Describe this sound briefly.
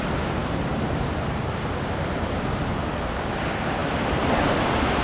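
Ocean surf rolling onto a sandy beach: a steady wash of breaking waves.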